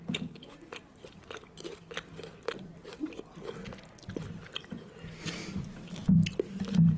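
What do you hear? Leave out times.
Close-miked chewing and wet mouth sounds of a person eating Swedish meatloaf and boiled potatoes, with a knife and fork clinking and scraping on a china plate.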